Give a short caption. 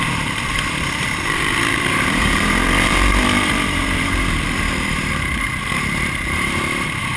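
Dirt bike engine running hard under the rider, its pitch rising and falling as it revs and shifts.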